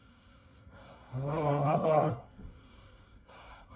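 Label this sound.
man breathing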